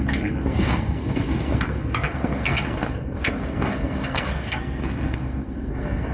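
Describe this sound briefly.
Nylon hot air balloon envelope fabric rustling and swishing as it is pushed by hand into its storage bag, over a low steady hum and faint voices.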